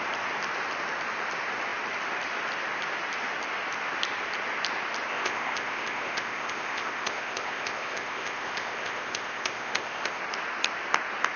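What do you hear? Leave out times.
Large audience applauding steadily.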